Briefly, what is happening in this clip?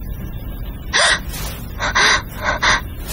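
A person gasping.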